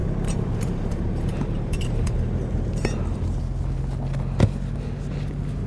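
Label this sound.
hammer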